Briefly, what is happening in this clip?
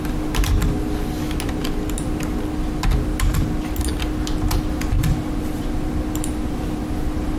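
Computer keyboard keystrokes, irregular and in small scattered bursts, over a steady low hum.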